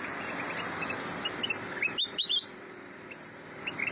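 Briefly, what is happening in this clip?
Caged black-crested bulbul singing: bursts of quick, sharp, rising chirps.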